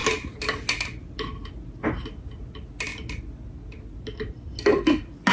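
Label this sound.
tumbler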